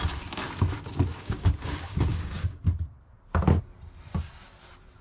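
A petrol chainsaw being lifted out of its cardboard box: rustling and scraping of the cardboard and packing with small knocks, then two sharper knocks of the saw against the box, the loudest about three and a half seconds in.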